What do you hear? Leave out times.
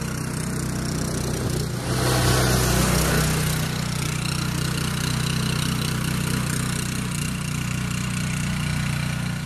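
Small single-cylinder side-shaft engine, a 7 hp Harbor Freight-style motor, running steadily as it drives a homemade quad through a belt variator and chain.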